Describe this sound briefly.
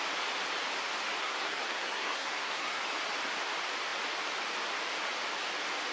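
Steady, even rushing hiss with nothing standing out from it.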